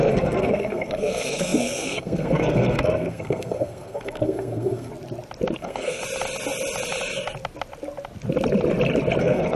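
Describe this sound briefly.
Scuba diver breathing through a regulator underwater: a short hissing inhale.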